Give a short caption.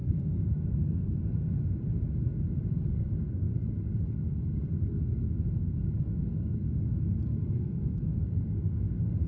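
Airliner jet engines at takeoff power, heard inside the cabin by the wing: a steady low roar with faint steady whining tones above it, unbroken through lift-off and the initial climb.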